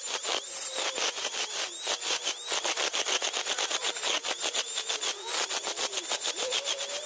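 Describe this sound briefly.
Small handheld rotary tool with a ball burr grinding into a sea shell: a high motor whine with a fast, scratchy chatter as the burr cuts, the pitch wavering as it bites.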